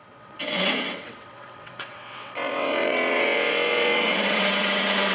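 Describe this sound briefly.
Wood lathe running while a hand-held turning tool cuts a small spinning wooden finial.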